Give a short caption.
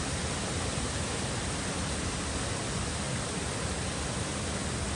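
Steady rush of river water pouring over a low weir and running over rocks, an even noise with no pauses.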